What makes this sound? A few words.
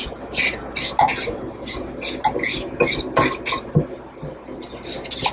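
spatula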